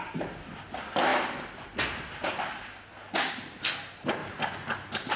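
Padel ball being struck with rackets in a rally, a series of sharp pops with hall echo, the loudest about a second in. Near the end they give way to a quicker run of lighter knocks.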